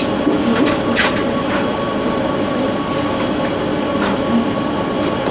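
Steady background hum and hiss, with a handful of short, sharp rustles and clicks of paper pages being handled.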